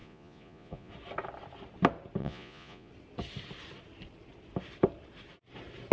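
Wooden spoon stirring thick biscuit dough in a mixing bowl: soft scraping and rubbing, with several sharp knocks of the spoon against the bowl, the loudest about one and a half seconds in and a quick pair near the end.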